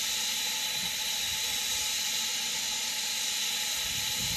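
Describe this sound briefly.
Brazing torch flame hissing steadily while it heats the brazed joint of a copper refrigerant line on an air-conditioner compressor to unsweat it.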